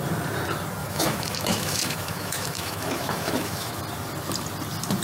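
A metal skewer being forced through a raw piglet carcass against the steel spit: faint handling noises with a few sharp clicks between about a half and two seconds in, over a low room hum.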